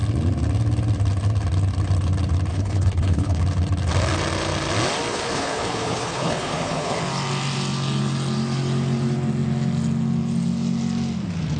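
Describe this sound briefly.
Dirt drag truck's race engine with open zoomie-style exhaust stacks idling.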